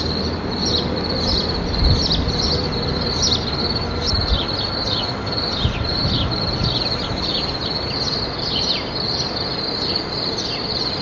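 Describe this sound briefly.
Cricket trilling steadily on one high pitch.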